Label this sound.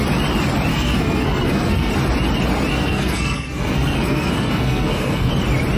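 siren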